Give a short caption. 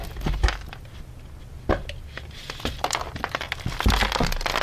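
Packed confetti and dust rustling and crinkling as it is dumped out of a clear plastic vacuum-cleaner dust bin into a cardboard box and pulled loose by hand, with small clicks and knocks of the plastic bin throughout.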